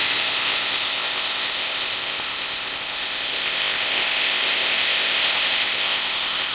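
Bacon strips sizzling in a hot nonstick frying pan: a steady frying hiss, swelling slightly partway through.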